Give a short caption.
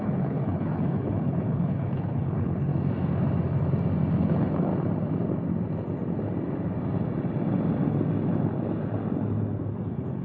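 Firefighting helicopter with a slung water bucket flying past.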